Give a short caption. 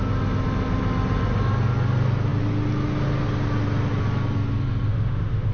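Truck engine running steadily, its pitch rising and falling a little as the truck is maneuvered at low speed.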